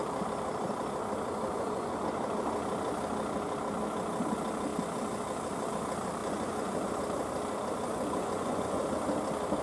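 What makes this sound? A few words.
engine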